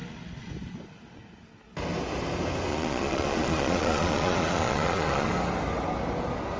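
Machinery running. About one and a half seconds in, the sound dips and then cuts abruptly to a louder, steady machine noise with a faint high whine.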